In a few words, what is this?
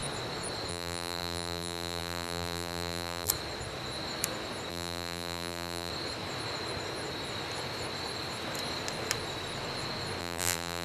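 insects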